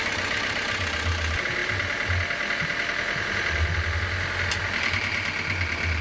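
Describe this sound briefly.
Sawmill drive engine running steadily, turning the bandsaw through a bank of V-belts.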